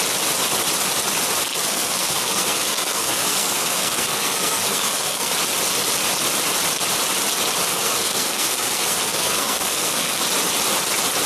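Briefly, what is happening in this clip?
Steady, even hiss of rain-like noise with a few faint ticks.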